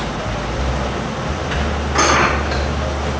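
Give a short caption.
Kitchen handling knocks: a stainless steel pot set down on a gas stove's cast grate and a cabinet door opened, three sharp knocks in all.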